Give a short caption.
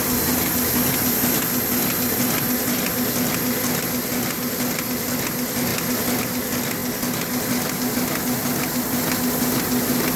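Heidelberg PM 46-2 offset printing press running steadily, with a constant hum, a fast fine clatter of the sheet-feeding mechanism, and a continuous air hiss.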